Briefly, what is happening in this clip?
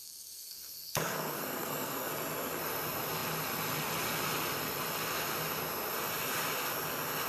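Handheld butane jet torch: gas hisses on and swells.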